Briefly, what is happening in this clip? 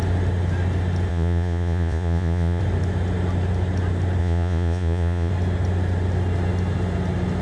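Cabin noise of a Bombardier Dash 8 Q400 turboprop climbing after takeoff: a loud, steady low drone from the propellers, with a deeper hum and a fainter one an octave above it, over a rush of airflow.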